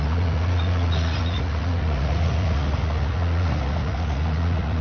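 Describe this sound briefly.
Komatsu D51PX bulldozer's diesel engine running under load while pushing and spreading stone, its engine speed rising and falling again and again.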